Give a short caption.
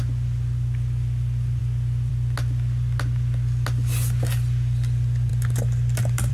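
Typing on a MacBook Air's built-in keyboard.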